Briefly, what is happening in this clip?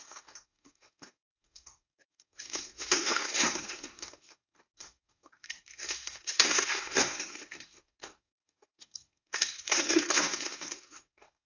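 Foil trading-card pack wrappers being torn open and crinkled, one pack after another.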